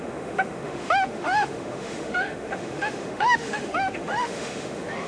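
Newborn yellow-bellied marmot pups squeaking in the nest: about a dozen short, high peeps, each rising and falling in pitch, coming in loose clusters over a faint hiss.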